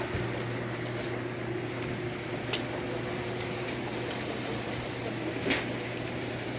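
Steady machine hum of a workshop, a low electrical drone over a fan-like hiss, with a few light clicks and knocks, one at the very start and a small cluster near five and a half seconds in.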